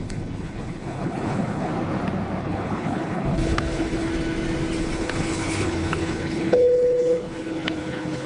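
Jet airliner cabin noise: a steady rumble and rush of engines and air, joined from about 3.5 seconds in by steady engine whine tones.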